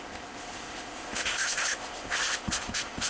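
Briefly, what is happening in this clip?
Hand-writing strokes on a writing surface: many short scratchy strokes in quick runs with brief pauses, over a faint steady hum.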